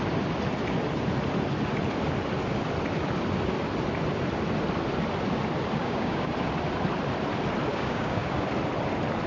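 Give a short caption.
Rocky forest stream rushing and splashing in small white-water cascades over boulders: a steady, full noise of falling water.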